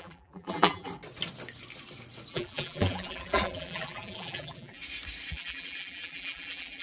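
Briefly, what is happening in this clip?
Water from a kitchen tap's spray head running onto broccoli in a stainless steel bowl, splashing unevenly.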